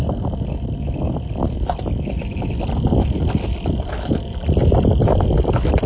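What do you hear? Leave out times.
Wind buffeting the microphone in an uneven low rumble, with scattered light clicks and rattles of small fishing tackle being handled.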